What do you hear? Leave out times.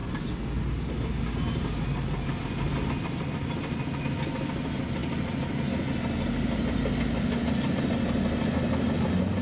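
Heavy earthmoving machine's diesel engine running steadily.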